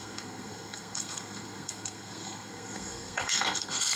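Light clicks and rattles from an RCBS hand priming tool and its plastic primer tray, with small rifle primers inside, being handled. A few faint ticks are followed by a quick run of sharper clicks about three and a half seconds in.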